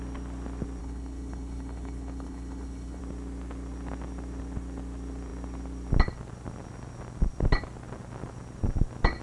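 A steady low hum, then, starting about five and a half seconds in, a mallet striking the ceremonial last railroad spike: a series of sharp, ringing metallic clinks, some in quick pairs.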